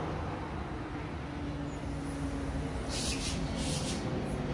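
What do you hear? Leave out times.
Transperth A-series electric multiple unit pulling into the platform and braking to a stop, its motors whining down in falling pitch over a steady rumble.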